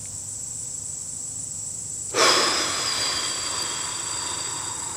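Insects chirring steadily at a high pitch. About two and a half seconds in, a sudden loud rush of noise starts and fades slowly over about three seconds, then cuts off.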